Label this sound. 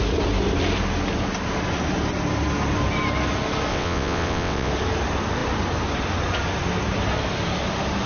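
car engines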